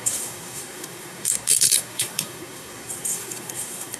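A strip of paper rustling against fingers as it is wound onto a paper-bead roller, in a few short crisp bursts around the middle, over quiet room tone.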